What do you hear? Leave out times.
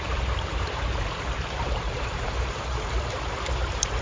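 Steady rush of shallow river water flowing over gravel.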